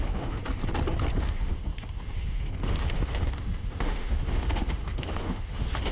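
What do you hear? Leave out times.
Mountain bike ridden fast down a rough dirt and rock trail: wind noise on the bike-mounted microphone with steady knocks and rattles of the bike over roots and rocks and the tyres scraping the dirt.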